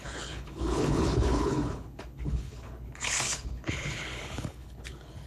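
Handling noise from a hand-held phone being carried: fingers and clothing rubbing on the microphone in several short rustling scrapes, with a click near the end.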